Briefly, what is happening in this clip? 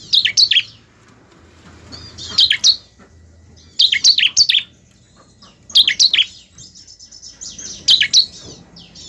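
Bar-winged prinia (ciblek) calling.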